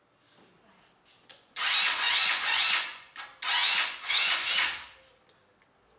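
Small ATV's electric starter cranking the engine in two bursts of about a second and a half each, a whirring that rises in pitch; the engine does not catch and falls quiet after each try.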